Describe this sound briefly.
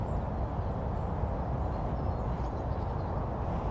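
Steady outdoor rural background noise with a low rumble, and a few faint, short, high bird chirps.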